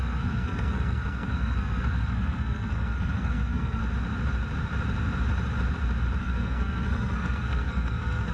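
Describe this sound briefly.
Car driving at a steady cruising speed on a paved highway: even engine, tyre and wind noise with no shifts or changes in speed.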